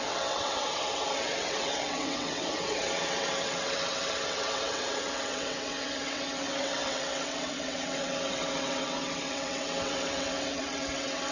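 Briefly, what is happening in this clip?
Handheld leaf blower running steadily, blowing leaves and debris across a concrete walkway: a rush of air with a steady whine that dips briefly a few times.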